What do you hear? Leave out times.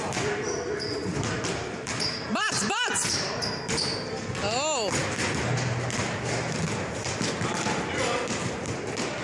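Basketballs bouncing again and again on a hardwood gym floor.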